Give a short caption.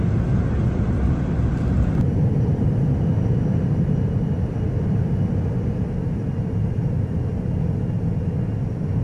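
Jet airliner cabin noise in flight: a steady, even rumble of engines and airflow heard from inside the passenger cabin. Its tone changes abruptly a few times.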